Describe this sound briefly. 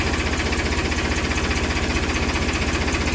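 An engine idling steadily.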